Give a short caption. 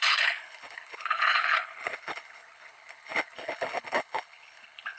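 Glassware being handled to pour liquid tincture into a small amber glass dropper bottle through a stainless steel funnel. Faint fiddling with bottle and cap comes first.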